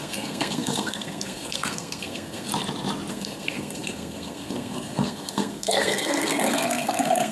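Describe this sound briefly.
A hand squishing and swishing soaked grains in milky water in a stainless steel saucepan, with small clicks and splashes.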